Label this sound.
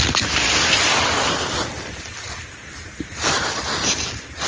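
rocks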